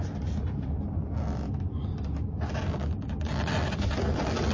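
Inflated latex modelling balloons of a balloon-sculpture elephant rubbing and squeaking against each other and the hands holding them as it is turned. The handling noise gets busier about halfway through.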